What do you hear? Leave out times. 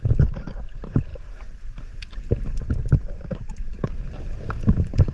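Water heard through a snorkeler's camera, mostly underwater: a muffled rush and gurgle with scattered sharp clicks.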